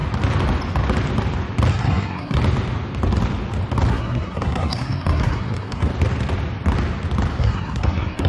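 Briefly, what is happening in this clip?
Several basketballs dribbled at once on a wooden gym floor: a dense, irregular patter of overlapping bounces from players each handling two balls.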